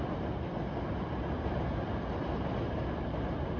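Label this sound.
train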